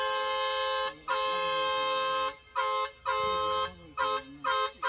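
A two-tone vehicle horn honking: two long blasts of about a second each, then a run of shorter, quicker toots.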